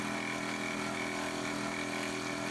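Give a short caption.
Makita inverter high-pressure air compressor starting up and running, pumping air into its tanks.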